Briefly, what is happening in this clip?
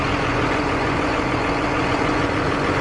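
Cummins ISB 5.9-litre inline-six diesel engine of a 2003 Freightliner MT55 delivery truck running steadily.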